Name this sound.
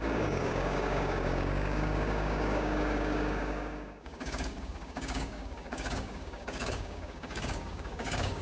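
reversing alarm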